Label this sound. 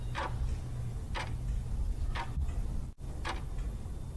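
clock ticking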